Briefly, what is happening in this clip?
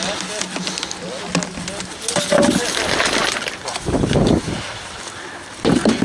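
Loose field stones being lifted and set back onto a dry stone wall by hand: a few sharp knocks of stone on stone.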